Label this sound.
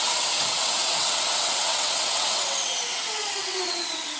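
vacuum cleaner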